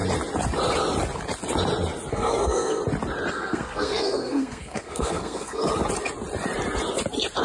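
A dog whining softly in short, repeated bouts, with footsteps on a dirt trail.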